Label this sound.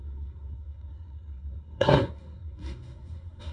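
cough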